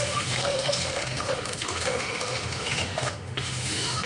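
Water poured in a steady stream from a glass measuring jug into a steel pot of thick tomato and lentil mash, splashing; the pour stops a little after three seconds in. Near the end a steel ladle stirs and knocks against the pot.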